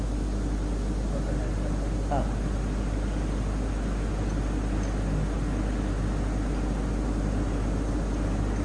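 A steady low hum with background noise in the recording of a talk, unchanging throughout.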